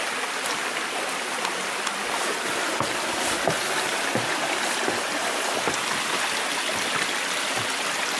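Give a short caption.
Mountain stream running steadily, with scattered clicks and two sharper knocks near the two-thirds mark.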